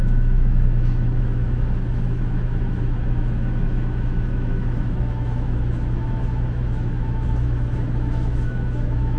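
Steady low rumble of a 500 series Shinkansen bullet train running, heard from inside the passenger car.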